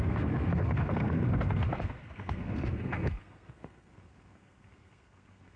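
A horse galloping off, its hoofbeats loud and close over a heavy rumble. They cut off abruptly about three seconds in, leaving only faint, scattered hoof knocks.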